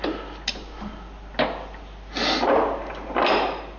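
Several separate metal clicks and clunks from hand-adjusting a Wohlhaupter boring head with a hex key, the loudest two near the end.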